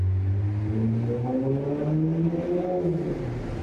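Audi A4's turbocharged engine accelerating, heard from inside the cabin: its note climbs steadily in pitch for about three seconds, then fades back to a low steady drone near the end.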